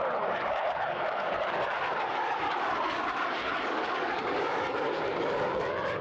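CF-18 Hornet's twin General Electric F404 jet engines as the fighter makes a low banked pass, a loud steady rush of jet noise whose tone swirls and shifts as the aircraft goes by.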